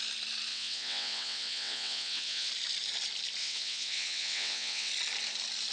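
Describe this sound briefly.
Water spraying steadily from a hose nozzle and splashing over a dirt bike's wheels and frame as it is rinsed.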